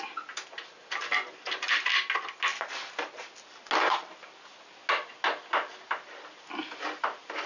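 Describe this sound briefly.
A screwdriver working the screws out of a motorcycle's chrome rear-fender trim: a long, irregular run of small metallic clicks and clinks, with a few louder knocks.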